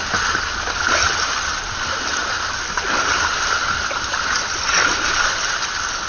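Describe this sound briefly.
Double-bladed kayak paddle dipping into calm river water in steady strokes, with faint splashes and drips.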